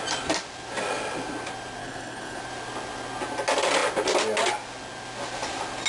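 Latches of a metal carrying case click open, and its metal parts clatter as the case is lifted and set down on a bench. Near the end a ringing tone with several pitches starts suddenly and slowly fades, the sound of the 'stasis field' device being switched on.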